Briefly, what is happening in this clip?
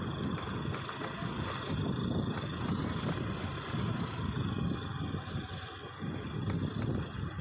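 Motor scooter running while being ridden, with its engine noise mixed with wind buffeting the microphone in a steady, fluctuating rumble.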